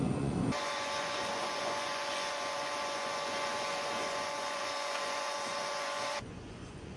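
A steady mechanical whine of several held tones over a hiss, cutting in abruptly about half a second in and cutting off abruptly near the end, where a low rumble returns.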